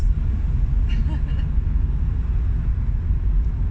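Steady low road and engine rumble heard inside the cabin of a moving camper van.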